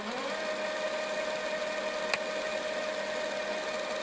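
A sound-design drone under a chapter title card. It is a steady hum that glides up into its pitch in the first half second and then holds level, over a faint hiss, with a single click about two seconds in.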